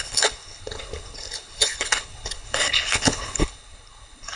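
Die-cut cardstock pieces being picked up, slid and pressed into place by hand: irregular rustling and scraping of paper, with a sharp tap about three seconds in.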